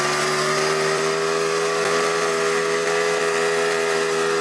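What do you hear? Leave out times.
Bajaj Pulsar motorcycle engine, a single-cylinder four-stroke, driving a homemade boat.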